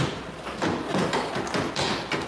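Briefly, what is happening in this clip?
A plastic tail light assembly being pushed and wiggled into its recess in a Porsche 991's rear bodywork.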